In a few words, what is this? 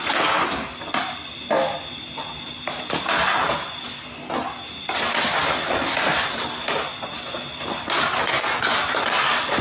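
handling noise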